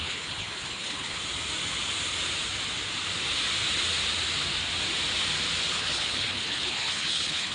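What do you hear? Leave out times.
Steady hiss of rain and tyres on wet city streets, swelling several times as vehicles pass.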